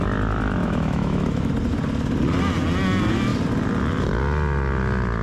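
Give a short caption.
2017 KTM 250 EXC two-stroke enduro engine being ridden hard, its pitch climbing and dropping again and again as the throttle is opened and shut through tight dirt turns.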